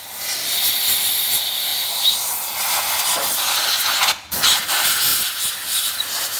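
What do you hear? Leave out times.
High-pressure spray nozzle hissing steadily against a freshly blasted aluminium crankcase, stopping briefly several times.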